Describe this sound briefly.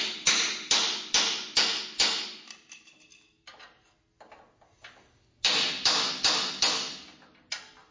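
Hand hammer striking metal on a bare steel truck frame.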